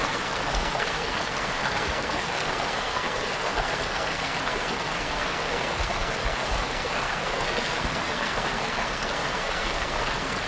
Schleiden, Deutschland - Bach östlich von Vogelsang / Brook east of Vogelsang
Unterhalb von Vogelsang plätschert ein Bach. / Below Vogelsang a rippling brook.
Schleiden, Germany, 23 February 2014